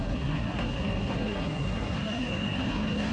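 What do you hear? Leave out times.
Freight cars (centerbeam lumber cars, boxcars and open hoppers) rolling steadily past on the main line: a continuous heavy rumble of wheels on rail, with high wheel squeals at several pitches that come and go.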